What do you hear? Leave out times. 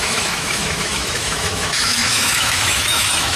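Battery-powered plastic toy trains running on plastic track.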